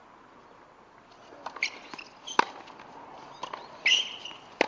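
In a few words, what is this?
tennis rally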